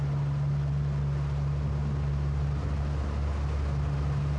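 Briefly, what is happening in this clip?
A boat's engine running steadily under way, a low drone whose pitch shifts slightly a couple of times, with a rush of wind and water noise over it.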